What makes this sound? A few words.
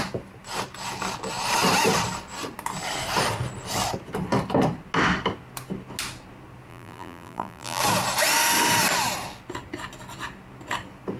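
cordless drill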